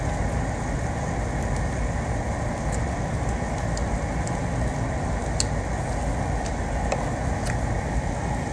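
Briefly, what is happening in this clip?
Food sizzling and crackling on a barbecue grill over a steady low rumble, with a few sharp clicks.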